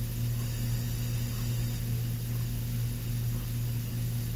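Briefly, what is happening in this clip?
Steady low hum with a faint hiss, unchanging throughout: room tone.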